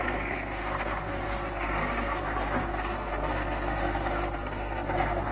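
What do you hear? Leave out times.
A dense, steady, engine-like drone of musique concrète, many held tones layered over a deep rumble, slowly growing louder.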